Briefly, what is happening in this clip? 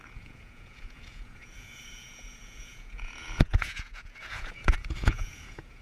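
Water sloshing around a diver's chest-mounted GoPro in its waterproof housing at the surface.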